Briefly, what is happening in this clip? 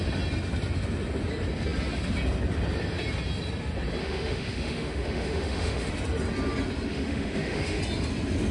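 CSX freight train's cars rolling past close by: a steady rumble of steel wheels on the rails with repeated clickety-clack over the rail joints.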